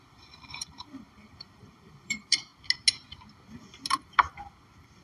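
A string of about a dozen faint, sharp clicks and light taps at irregular intervals. The louder ones fall around the middle and a little past it.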